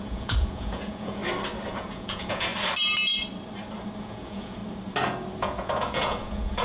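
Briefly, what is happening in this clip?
MIG welder welding a hole shut in thin sheet-steel engine tin, turned way down because the metal is so thin.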